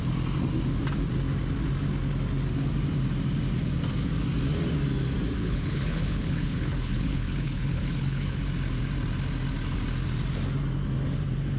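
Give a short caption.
Motorcycles riding in a group, the BMW sport bike's engine running under way with a rushing of wind over the microphone. The engine pitch steps up and down a few times as the bikes accelerate and change gear.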